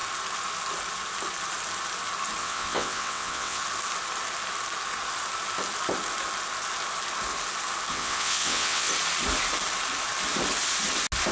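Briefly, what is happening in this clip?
Rice-flour and spiced-water mixture sizzling in a frying pan over a gas flame as a spatula stirs it: a steady hiss with scattered scrapes and taps of the spatula on the pan.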